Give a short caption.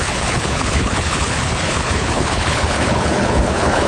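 Homemade speedboat running at speed: a steady engine drone under the rush of water spray off the hull and wind on the microphone.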